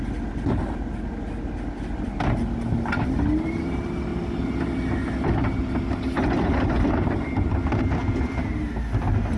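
Refuse truck's Terberg bin lift raising and tipping two wheelie bins over the hopper. The hydraulic whine rises about two and a half seconds in, holds, and drops away near the end, over the truck's running engine. Sharp knocks come as the bins are handled and lifted, and a clatter follows as they are tipped.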